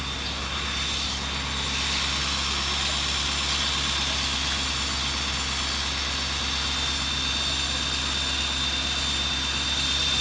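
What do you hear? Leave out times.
Tow truck engine idling with a steady low drone.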